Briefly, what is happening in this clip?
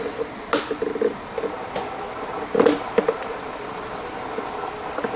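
Insects trilling, a steady high-pitched drone, with a dozen or so sharp clicks scattered through it and a few short high chirps in the latter part.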